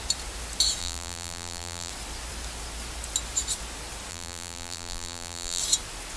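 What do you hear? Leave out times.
A metal spoon clinking lightly inside a stainless steel cup while stirring, a few scattered sharp clicks and a short quick cluster, over a low steady rumble.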